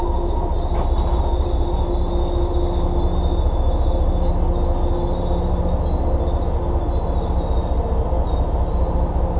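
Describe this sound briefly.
Passenger train of bilevel coaches rolling past: a steady, loud rumble of wheels on the rails with faint humming tones over it.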